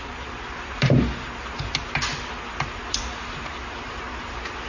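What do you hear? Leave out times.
Scattered sharp metal clinks and knocks of a mallet and tools on an upturned A-Series engine block as the rear main bearing cap is worked loose.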